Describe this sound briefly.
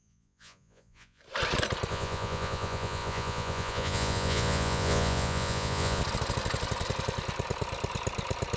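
A 200cc, 7.5-horsepower single-cylinder four-stroke general-purpose engine.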